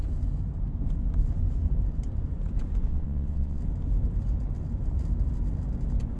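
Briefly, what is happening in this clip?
Car engine and road rumble heard from inside the cabin while driving in town traffic.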